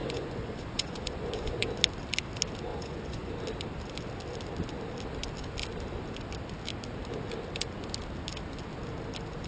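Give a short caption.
Underwater crackling: many faint, irregular sharp clicks.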